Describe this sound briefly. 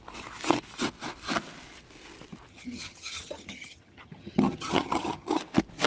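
A plastic scoop digging into coarse de-icing rock salt in a plastic bucket and flinging it out: a string of short scraping, crunching rustles with gaps between them.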